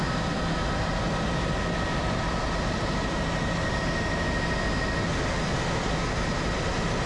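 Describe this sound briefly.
Helicopter in flight heard from inside the cabin: a loud, steady engine and rotor drone with several steady whining tones. The mix of tones changes abruptly a few times.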